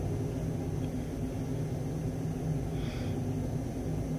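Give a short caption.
Steady low drone of running machinery, an even motor or engine hum that holds one pitch throughout.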